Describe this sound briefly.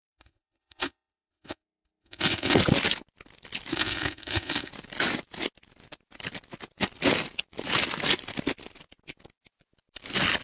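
Crisp grilled whole fish being pulled apart by gloved hands: the crust and fins crackle and tear in irregular bursts, with single sharp clicks in between.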